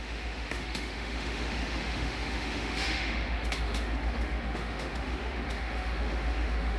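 Metra bilevel commuter train cars rolling along the platform: a steady low rumble with a few sharp wheel clicks and a brief hiss about two and a half seconds in.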